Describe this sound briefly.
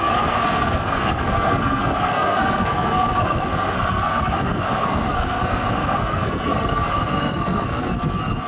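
Tram running at speed along the track, heard through an open side window: steady rolling noise with a constant two-note whine.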